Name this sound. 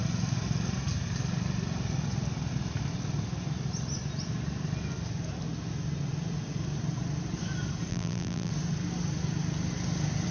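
vehicle engine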